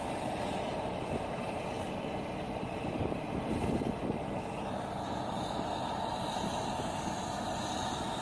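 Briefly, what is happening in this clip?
New Holland 8080 combine harvester running as it cuts and threshes ripe rice: a steady machine drone, with uneven low surges now and then.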